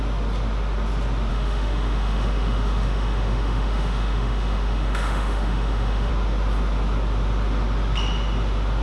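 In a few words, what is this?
table tennis ball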